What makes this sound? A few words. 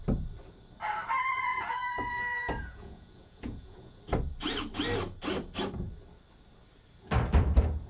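rooster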